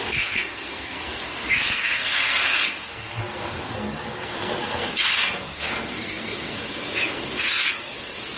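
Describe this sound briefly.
Pressure washer jet spraying water into the well of a supermarket island freezer.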